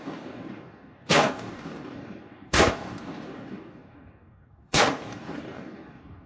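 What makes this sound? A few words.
rifle gunshot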